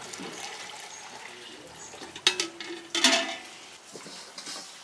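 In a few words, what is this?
water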